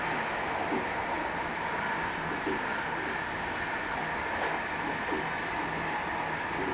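InterCity train heard from inside its last carriage while running along the line: a steady rush and rumble of wheels on rail, with a light irregular clatter from the track.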